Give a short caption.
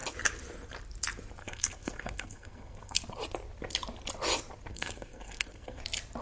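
Close-miked chewing and biting of meat and rice eaten by hand, with a steady stream of sharp mouth clicks and a few louder ones.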